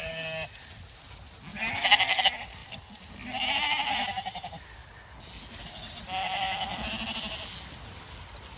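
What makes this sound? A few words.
sheep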